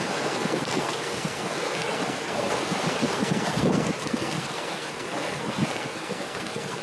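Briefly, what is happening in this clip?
Wind buffeting the microphone over water lapping.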